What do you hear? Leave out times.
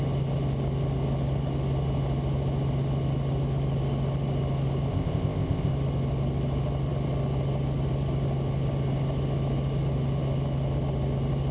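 Robinson R44 Raven II helicopter in cruise flight, heard from inside the cabin: the Lycoming six-cylinder engine and rotors make a loud, steady drone with a strong low hum.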